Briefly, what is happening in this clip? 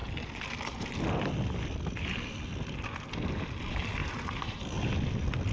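Wind noise on an action camera's microphone while a mountain bike is ridden along a forest singletrack. The tyres rumble over the trail, with scattered clicks and rattles from the bike over bumps.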